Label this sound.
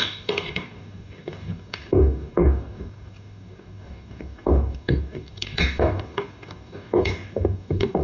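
tin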